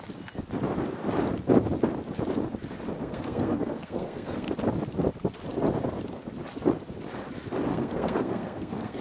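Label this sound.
wind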